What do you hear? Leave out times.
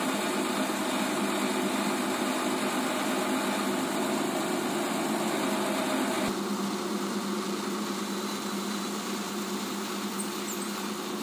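Crane truck's diesel engine running steadily at idle, a continuous drone whose tone shifts abruptly a few times.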